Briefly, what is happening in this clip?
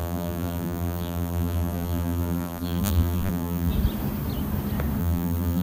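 Outdoor ambience: a steady low hum and rumble.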